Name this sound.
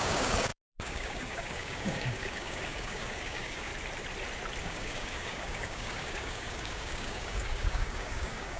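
creek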